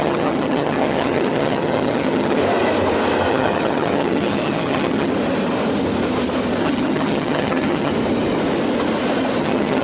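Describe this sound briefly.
Double-stack intermodal container train passing close by: a steady, loud rumble and clatter of its wagon wheels on the rails.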